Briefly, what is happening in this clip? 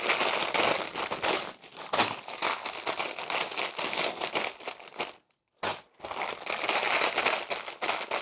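Plastic bags of LEGO pieces crinkling and rustling as they are lifted out of the box and handled, in on-and-off spells with a few light clicks between them.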